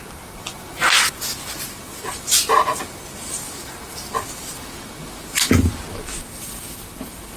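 Gloved hands working soft glutinous-rice (mochi) dough and piped filling: a few short squelches and rustles, with a dull thump a little over halfway through.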